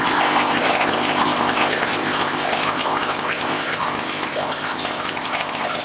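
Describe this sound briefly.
Shallow stream running over a bed of cobbles and rocks, a steady rushing trickle of water.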